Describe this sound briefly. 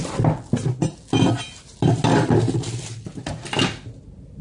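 Handling sounds of opening a phone box: a large knife clacking against the box and tabletop, and the paper sleeve rustling and tearing as it is stripped off.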